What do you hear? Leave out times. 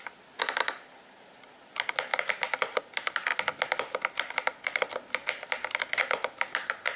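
Akko ACR Pro Alice Plus mechanical keyboard with an aluminium plate being typed on: quick runs of keystroke clicks with brief pauses between them.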